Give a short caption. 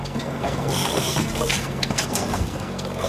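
Boat engine running steadily, a low even hum, with scattered clicks and hissy noise over it.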